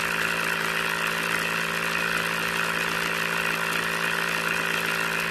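Small brushed DC motor running steadily as it spins a plastic straw drill bit down into wet sand, then cutting off suddenly near the end.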